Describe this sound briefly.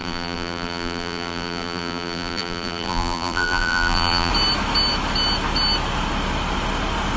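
School bus under-dash A/C unit running on test, its new blower motor moving air steadily over the hum of the running bus.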